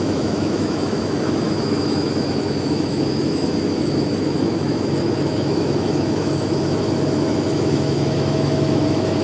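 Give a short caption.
Distant diesel locomotive engine running as the train approaches, a steady rumble that grows gradually louder.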